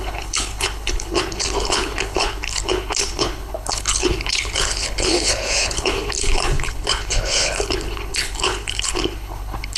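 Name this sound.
chewing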